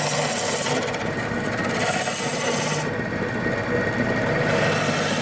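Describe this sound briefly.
Bowl gouge cutting a large maple bowl blank spinning on a wood lathe: a steady scraping, rasping cut with shavings flying, made aggressively with the tool rest set too low.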